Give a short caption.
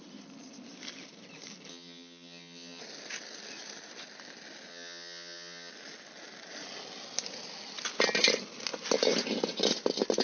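Dry twigs and leaves crackling as a small wood fire catches.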